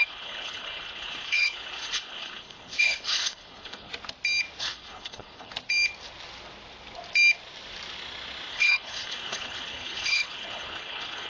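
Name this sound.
locator beeper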